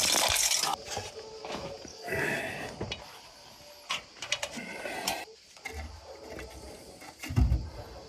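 A short burst of scraping at a rough plaster ceiling as debris falls, then scattered light clicks and knocks of tools being handled, with a dull thump near the end.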